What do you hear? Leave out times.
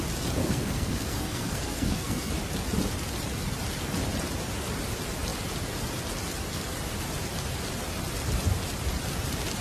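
Heavy rain pouring steadily onto wet ground.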